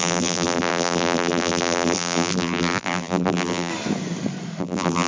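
Dirt bike engine revving hard under full throttle as it runs up a jump ramp and launches. The sound is loud throughout, with a sudden brief dropout a little over two and a half seconds in.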